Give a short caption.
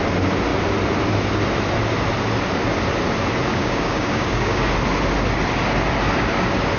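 Steady city background noise: road traffic mixed with a São Paulo Metro Line 15 monorail train running along its elevated track.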